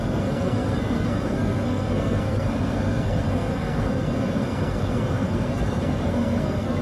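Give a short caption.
New Holland combine running steadily as it drives along, heard from inside the cab as an even machine hum with a low drone.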